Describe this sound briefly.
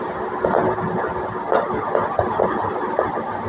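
Dried nakkumat clay and multani mitti paste being handled and eaten: a scattering of sharp, crisp crunches and clicks at irregular intervals.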